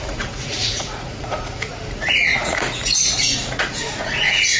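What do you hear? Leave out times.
Small birds chirping in short calls at irregular intervals, with light clicks and taps from plastic parts and wires being handled.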